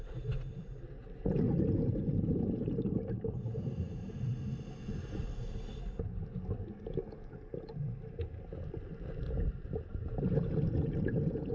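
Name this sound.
scuba bubbles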